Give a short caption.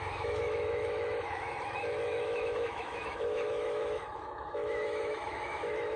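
Radio-controlled toy dump truck running its electric drive, rolling slowly over concrete under the load of a toy excavator.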